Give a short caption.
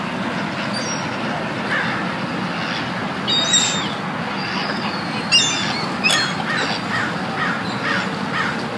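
A flock of ducks and other waterbirds calling.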